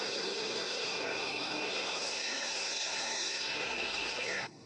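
A high-speed electric power tool motor whining loudly with a steady high pitch and a rushing hiss, then its pitch falls steeply and the noise cuts off about four and a half seconds in, leaving a low hum.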